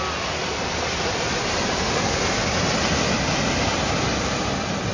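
Steady rush and splash of floodwater as a Range Rover ploughs through a flooded ford, throwing up a bow wave. It grows a little louder around the middle.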